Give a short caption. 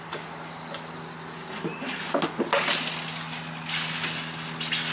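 Hand pump on a bucket of sugar syrup being worked to fill a spray bottle.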